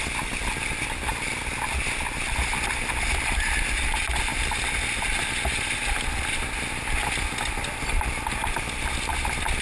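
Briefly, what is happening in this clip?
Mountain bike ridden over a trail of dry fallen leaves: a steady rustle and crunch of tyres through the leaves with rumble from the ride, broken by sharp clicks and knocks as the bike rattles over bumps.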